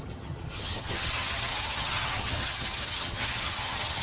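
Sandpaper on a hand sanding block, 220 grit, rubbed in long straight strokes over a bare aluminum fender to give it a brushed finish. The sanding starts about a second in, in strokes of roughly a second each with short breaks between them.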